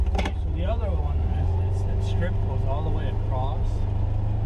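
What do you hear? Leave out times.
Polaris Ranger XP 1000 Northstar side-by-side driving along a field track, heard from inside its closed cab.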